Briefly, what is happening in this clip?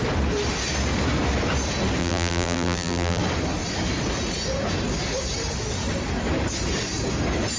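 Freight train of open-top hopper rock cars rolling past at track side: a steady loud rumble and clatter of steel wheels on the rails, with a thin high wheel squeal coming and going.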